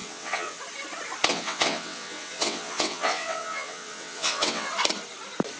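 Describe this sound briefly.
Pneumatic nail gun firing nails through the feet of pine table legs into the tabletop: a series of sharp shots that come thick and fast in the later part, mixed with knocks of the wooden frame being positioned.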